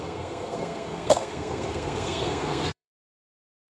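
Steady low background hum with one sharp click just over a second in; the sound then cuts off abruptly to dead silence about three seconds in.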